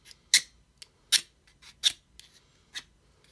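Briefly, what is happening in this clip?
Ferro rod struck repeatedly with the dull knife blade of a cheap multi-tool.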